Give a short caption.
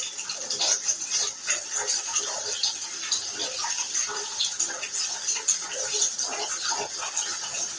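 Bath mixer tap running water into a bath: a steady splashing rush with small irregular gurgles.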